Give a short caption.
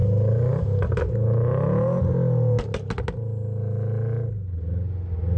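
Subaru Impreza WRX STI's turbocharged flat-four on a loud exhaust, revved in quick blips.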